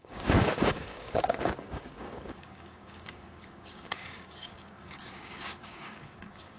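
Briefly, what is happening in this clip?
Black felt-tip marker writing on a sheet of paper.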